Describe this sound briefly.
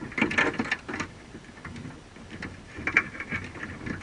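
Underwater crackling and irregular clicking heard through a GoPro's waterproof housing on a submerged crab trap, with a few louder knocks.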